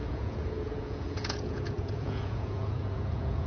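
A steady low rumble of outdoor background noise, with a brief cluster of clicks about a second in.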